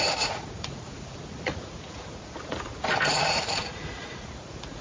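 Hands handling fabric and small items on a cutting mat: a short rustling scrape at the start, two light clicks in the next second or so, and another brief rustle about three seconds in.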